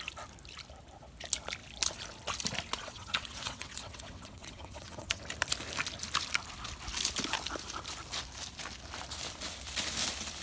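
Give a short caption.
English cocker spaniel wallowing in a shallow mud puddle: wet sloshing and splashing of mud and water in several bursts, with many small clicks and crackles.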